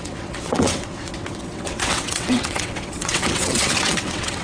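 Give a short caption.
Gift packaging rustled and crinkled by hands rummaging through a box.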